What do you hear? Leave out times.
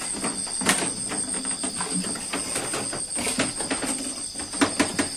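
A steady, high-pitched chorus of night insects, crickets, running throughout.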